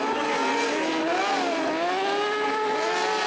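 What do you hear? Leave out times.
Several carcross buggies' high-revving motorcycle engines racing on a dirt circuit. Their pitch rises and falls through gear changes and throttle lifts, and the engines overlap.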